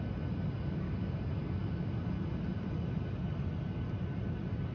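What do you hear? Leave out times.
Steady cabin noise of a Boeing 737-800 on approach, heard from a window seat over the wing: its CFM56-7B turbofan engines and the rushing airflow make an even low rumble, with faint steady tones higher up.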